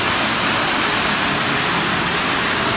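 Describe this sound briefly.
River water rushing over rocks in white rapids and a small cascade, a steady, even rush.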